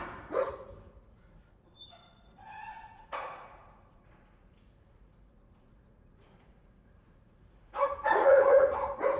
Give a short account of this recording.
Dogs barking in the morning, marking their territory.